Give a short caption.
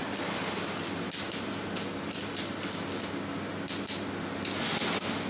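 Stainless steel mesh sieve tapped by hand to sift flour and cocoa powder into a bowl.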